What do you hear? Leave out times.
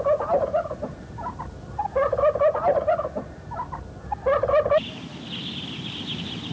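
Chickens clucking busily.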